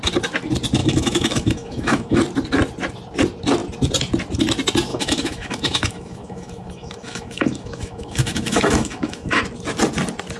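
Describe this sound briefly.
A knife cutting and scraping raw chicken drumstick meat off the bone against a cutting board, with the sticky sounds of the meat being pulled and handled.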